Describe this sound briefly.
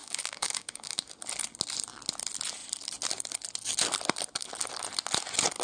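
Foil trading-card pack wrapper crinkling and tearing as it is worked open by hand.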